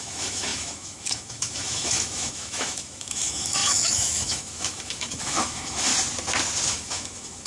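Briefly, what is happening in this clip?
Scattered light clicks and taps of small repair tools on a smartphone's opened frame and metal mainboard shield, with a few sharper clicks spread through.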